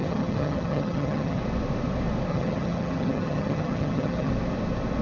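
Car engine idling, a steady low rumble that does not change.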